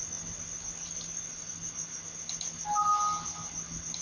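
Crickets chirping in a steady, high, pulsing trill over a faint low hum, with a brief two-note tone about three seconds in.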